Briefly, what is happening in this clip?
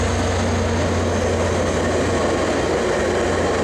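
VIA Rail passenger train, an EMD F40PH-3 diesel locomotive hauling seven stainless-steel Budd cars, approaching and passing.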